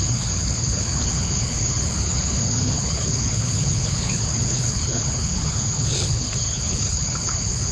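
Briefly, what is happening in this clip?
Steady high-pitched drone of an insect chorus, holding two even pitches.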